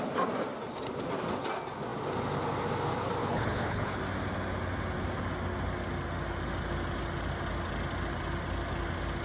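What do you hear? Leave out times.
Heavy diesel engines of a hydraulic mobile crane and a loaded truck running steadily, the sound shifting abruptly a few times.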